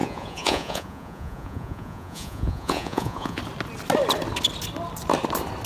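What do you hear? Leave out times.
Sharp, irregular knocks of a tennis ball bouncing on a hard court and being struck by rackets, with footsteps and distant voices.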